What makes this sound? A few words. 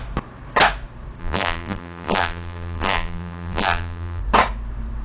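practice pad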